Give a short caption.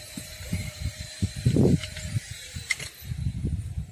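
Metal clicks and handling noise as a new metal cutting disc is fitted onto an angle grinder's spindle.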